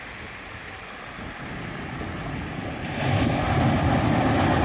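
Surf washing up a shingle beach, with a wave breaking close to shore and its rush growing louder about three seconds in.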